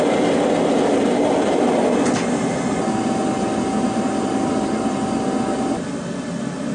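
A machine running with a steady rumbling noise, loudest in the first two seconds, with a steady hum that joins about three seconds in and cuts off about six seconds in.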